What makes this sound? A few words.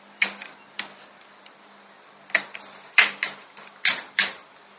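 phone battery cover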